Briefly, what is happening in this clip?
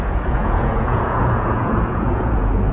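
Road traffic on a city street: a small van drives past close by.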